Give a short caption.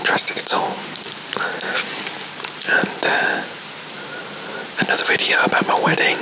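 A man whispering, speaking in short phrases with pauses.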